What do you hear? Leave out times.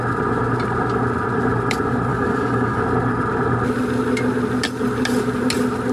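Electric mochi maker running, its motor humming steadily as the paddle spins and kneads steamed glutinous rice into mochi, with scattered light clicks.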